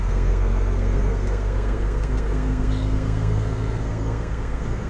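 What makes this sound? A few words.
truck engine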